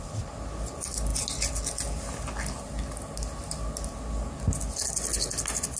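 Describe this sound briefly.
Toothbrush bristles scrubbing a cat's teeth: faint, scratchy brushing strokes in four short bouts.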